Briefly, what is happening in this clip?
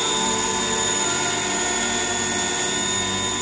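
Radio-controlled scale Sikorsky MH-60S Seahawk model helicopter hovering, its drive giving a steady high-pitched whine over a lower hum.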